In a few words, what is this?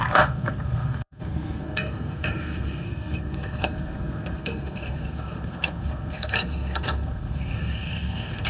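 sewing machine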